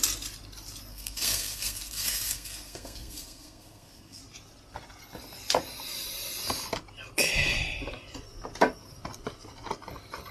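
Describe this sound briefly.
Clear plastic shrink-wrap being torn and crinkled off a cardboard trading-card box, with many sharp crackles.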